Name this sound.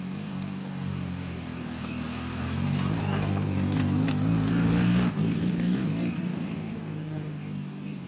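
car engine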